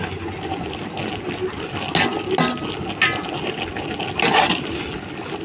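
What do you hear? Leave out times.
Metal spatula scraping and clinking irregularly against a pan while taro stolons are stir-fried, over a steady sizzle of frying.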